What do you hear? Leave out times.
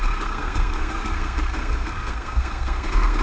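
Dirt bike engine running at low speed down a slippery trail, rising and falling in pitch a few times as it is throttled, over a heavy low rumble on the microphone.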